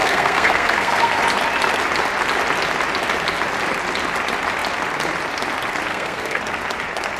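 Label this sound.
audience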